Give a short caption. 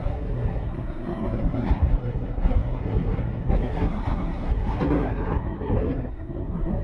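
Wind buffeting the microphone of a camera riding on a moving bicycle: a loud, steady rush of noise, deepest at the low end, rising and dipping slightly with the gusts.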